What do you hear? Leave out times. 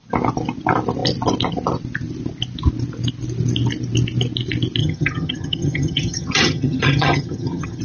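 A pot of vegetable soup boiling, bubbling and popping over a low steady hum.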